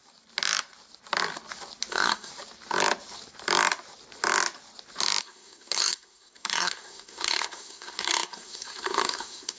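Keyless chuck of a cordless drill being twisted tight by hand, clicking in short repeated strokes a little more than one a second, as its jaws clamp onto the stub of a broken screw to wind it out.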